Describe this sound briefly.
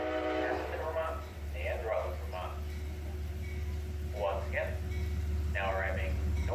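Amtrak passenger train led by a GE P32AC-DM diesel locomotive arriving at a station.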